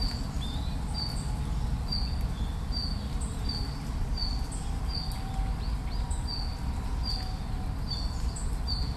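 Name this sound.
bird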